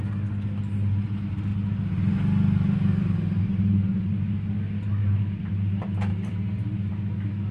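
A steady low hum, with a few light clicks and taps.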